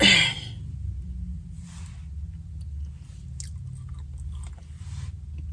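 A person chewing a spoonful of Blizzard soft-serve with frozen cookie chunks in it, starting with a louder bite as the spoonful goes in, then quieter chewing over a steady low hum.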